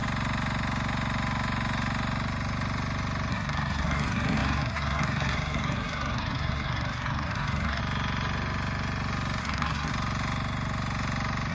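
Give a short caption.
Koop diesel engine of a Rhinoceros XN 800 tracked mini dumper running steadily while the self-loading shovel scoops gravel and lifts it toward the skip.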